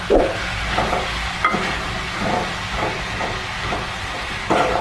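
Cowpea seeds frying in hot oil in a wok: a steady sizzle, with a spoon scraping through them and clicking against the pan as they are stirred. The sharpest knock comes about half a second in.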